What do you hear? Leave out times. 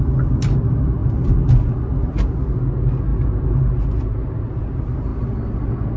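Steady low road and engine rumble inside the cabin of a 2021 Hyundai Elantra with a 2.0-litre four-cylinder, driving at speed.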